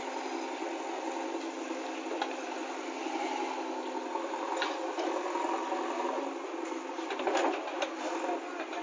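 JCB 3DX backhoe loader's diesel engine running steadily as the backhoe digs and swings its bucket of soil, with a few sharp knocks from the bucket and arm scattered through.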